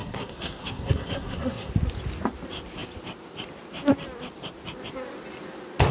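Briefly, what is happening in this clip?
Honeybees buzzing over an opened hive while the cover is handled, with rustling and two sharp knocks.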